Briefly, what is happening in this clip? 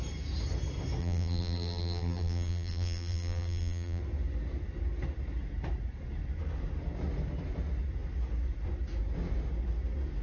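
Kotoden Kotohira Line electric train running with a steady low rumble of wheels on rail.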